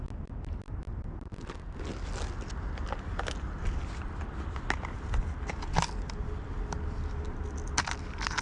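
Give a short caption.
Wind rumbling on the microphone, with many scattered clicks, taps and rattles from fishing tackle being handled, including a plastic lure box.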